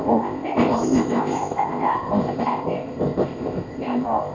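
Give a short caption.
Cabin sound of a 701-series electric train running: steady rolling noise from wheels on rail.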